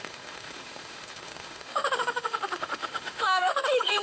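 Girls laughing and squealing, a sudden burst of rapid, pulsing high-pitched laughter starting about halfway through and rising into loud squeals near the end. Before it there is only a faint steady hiss.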